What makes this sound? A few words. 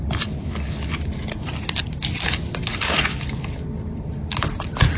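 metal tape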